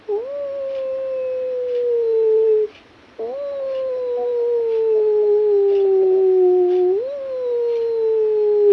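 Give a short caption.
An animal's long wailing cries, one after another.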